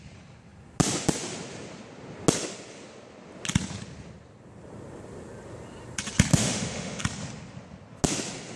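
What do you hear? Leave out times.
Aerial fireworks shells bursting one after another, each a sharp bang.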